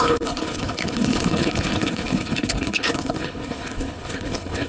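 Socket wrench clanking onto a wheel's lug nut, then rattling and scraping as the nut is spun down its stud on a steel rim, with a few sharp metal clicks; the loudest clicks come right at the start.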